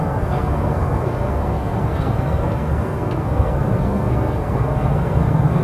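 Distant military jet engines running, a steady low rumble that grows slightly louder near the end.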